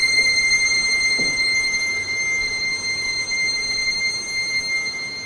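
Violin holding one very high, thin bowed note for about five seconds, fading out to nothing near the end as the piece closes.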